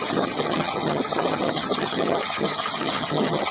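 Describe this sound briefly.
Hydraulic pump unit of a 10-ton tripod jack running steadily while the ram extends and lifts: a dense mechanical whir with hiss and rapid fine pulsing.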